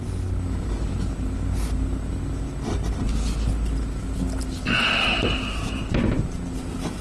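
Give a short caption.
Graphite pencil scratching on paper in short drawing strokes.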